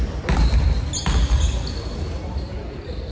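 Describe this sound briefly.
Basketball bouncing on a hardwood gym floor.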